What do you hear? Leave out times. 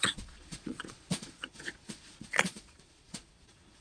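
Hobby knife cutting through the stitching threads of a leather wallet: a run of small, irregular clicks and snicks as the blade catches and parts each stitch.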